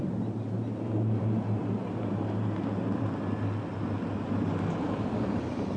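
Airbus A400M's four Europrop TP400 turboprop engines and propellers droning steadily as the transport climbs away: a low rumble with a steady hum underneath.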